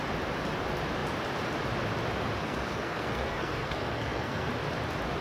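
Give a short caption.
Heavy rain pouring steadily, a dense even hiss of drops on the ground and puddles.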